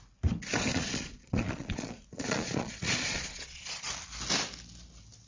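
Packaging crinkling and rustling in irregular bursts as it is handled, with one sharp click about one and a half seconds in.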